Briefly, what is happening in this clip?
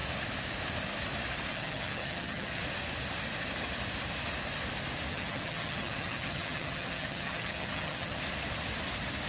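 Waterfall in high flow plunging into its pool: a steady, loud rush of falling water with a deep rumble underneath.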